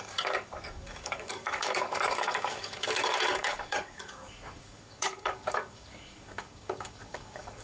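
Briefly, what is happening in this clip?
Metal hand tools working on a Suffolk Super Punch lawnmower's roller-chain drive: scattered sharp metal clicks and taps, and several bursts of rapid metallic clicking from the chain and a ratcheting spanner.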